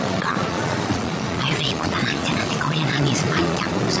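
Hushed whispering: several short whispered phrases, faint against a quiet room.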